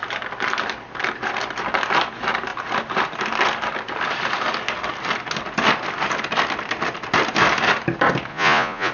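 Plastic mailer bag crinkling and crackling as it is handled and cut open with scissors, with a few louder crackles near the end.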